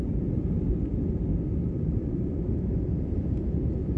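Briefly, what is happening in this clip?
Jet airliner cabin noise while taxiing: a steady low rumble with faint, steady high engine tones above it.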